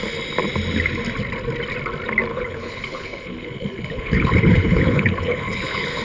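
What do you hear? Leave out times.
Scuba regulator exhaust bubbles from a diver's breathing underwater.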